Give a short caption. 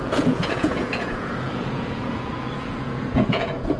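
Wiegand alpine coaster sled running along its steel rails: a steady rumble of the wheels on the track.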